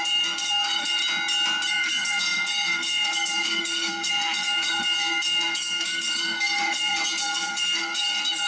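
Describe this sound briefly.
Several railway level-crossing bells ringing together: a loud, fast, continuous clanging of overlapping strikes at several pitches.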